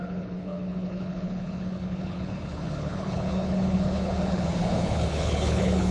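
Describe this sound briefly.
Small propeller airplane's engines passing close during a landing or take-off.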